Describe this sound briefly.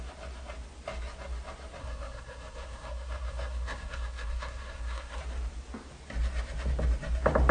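Paintbrush dry-rubbing paint onto a painted wooden board: a faint, rapid scrubbing rasp of short brush strokes.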